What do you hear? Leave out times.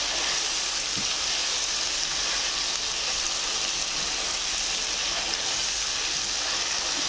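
Cubed beef and chopped garlic sizzling in hot oil in a frying pan, a steady frying hiss.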